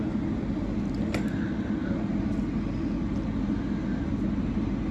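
Steady low rumble of railway platform background noise, with one sharp click about one and a half seconds in.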